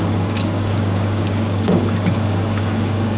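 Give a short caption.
Philips TopTwin twin-tub washing machine boiling a load: water gurgling and splashing as its heater under the agitator forces the boiling water up the agitator column and out of the vent holes at the top, over a steady low hum.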